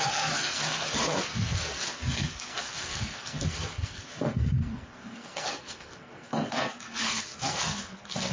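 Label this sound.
plastic packaging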